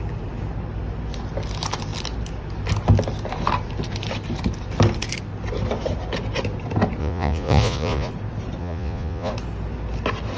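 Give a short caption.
Plastic photocard sleeves crinkling and rustling as they are handled, with scattered clicks and taps of cards.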